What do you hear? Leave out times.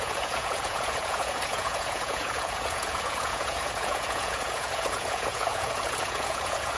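Water of a tiny spring trickling and splashing down a narrow rock channel, a steady, unbroken rush of small running water.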